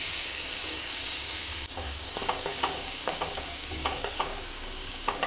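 Chopped onions sizzling as they hit hot butter in a frying pan, a steady hiss that starts at once. From about two seconds in, a wooden spatula scrapes and stirs them.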